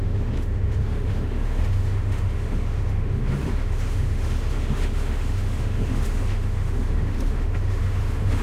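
Sailing yacht's inboard diesel engine running steadily as the boat motors slowly ahead, a low, even rumble with water sounds along the hull.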